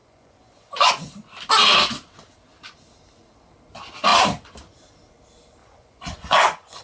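A dog barking four times in short, sharp barks, the second a little longer, with pauses of a couple of seconds between them. Near the end, scraping and rustling.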